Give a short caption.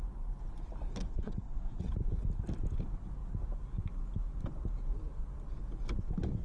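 Irregular knocks and thumps on a 2021 Hobie Outback pedal kayak's plastic hull as a landed cobia and gear are handled aboard, over a steady low rumble.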